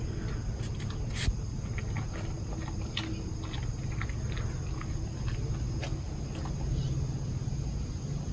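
Golden retriever picking thin wheat crackers off a concrete driveway and chewing them: scattered crisp crunches and clicks, the sharpest about one and a half seconds in.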